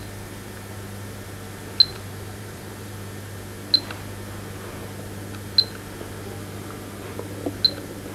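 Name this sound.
beep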